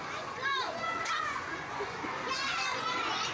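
Children's voices: high-pitched calls and chatter from a crowd of children, with a sharp rising-and-falling shout about half a second in and more voices near the end, over a steady background hubbub.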